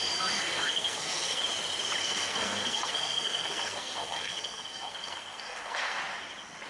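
Insects keep up a steady, pulsing high-pitched trill while larks chirp faintly and intermittently above it. A brief rush of noise comes shortly before the end, and then the ambience fades out.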